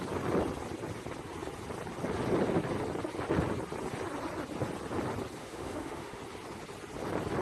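Ocean surf breaking and washing in among boulders on a rocky shore, a steady rush that swells and eases with each wave, with wind buffeting the microphone.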